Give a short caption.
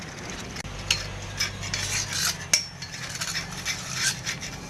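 Light metallic clinks, taps and rubbing, as of metal parts or tools being handled.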